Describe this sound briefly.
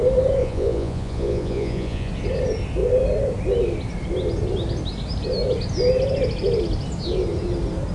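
Dawn chorus of many songbirds singing high chirps and trills together.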